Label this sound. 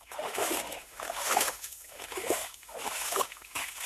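footsteps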